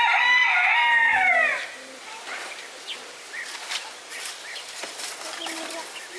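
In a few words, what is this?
rooster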